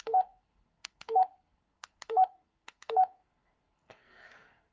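Keypad of a Baofeng 5RM handheld radio pressed four times, about once a second while stepping through its menu: each press a small click followed by a short two-note beep rising in pitch. A short hiss follows about three and a half seconds in.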